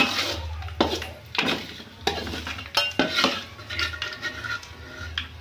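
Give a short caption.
A metal ladle and spatula scraping and knocking against an aluminium wok and a wire-mesh strainer as fried shallots are stirred and scooped out of the oil.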